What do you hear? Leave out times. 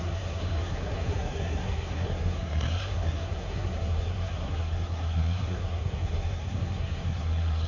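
Allis-Chalmers farm tractor engine running steadily at low speed as the tractor is driven slowly.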